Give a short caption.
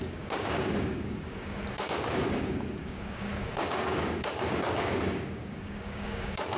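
Repeated 9mm handgun shots on an indoor firing range, Glock 19 fire mixed with shots from neighbouring lanes.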